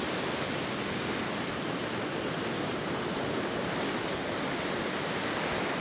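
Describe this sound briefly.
Ocean surf breaking along the shore, heard as a steady, even wash of noise with no distinct single waves.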